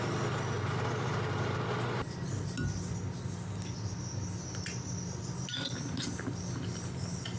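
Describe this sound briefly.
A metal fork clicking and scraping against a ceramic salad bowl, scattered sharp clicks over quiet room tone.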